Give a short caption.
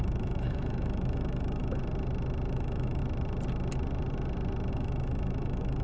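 Steady hum of a car running while parked, its engine and ventilation fan heard inside the cabin, with a few faint clicks.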